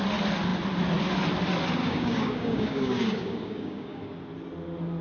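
A pack of Ferrari Challenge race cars accelerating past at full throttle, a loud mass of engine notes rising and falling for about three seconds, then easing off as the field moves away.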